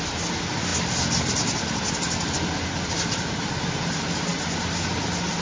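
Paintbrush rubbing over watercolour paper in short, scratchy strokes, over a steady low hum.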